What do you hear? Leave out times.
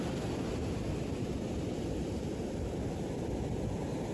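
Surf breaking on the shore with wind buffeting the microphone: a steady low rumbling wash that swells and eases.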